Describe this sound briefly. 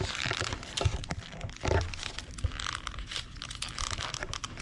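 Folded origami paper rustling and crinkling as hands press and slot the pieces of a paper spinning top together, with irregular small clicks and a few sharper knocks.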